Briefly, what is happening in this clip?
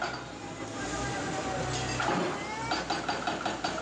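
Excavator-mounted hydraulic breaker pounding concrete rubble.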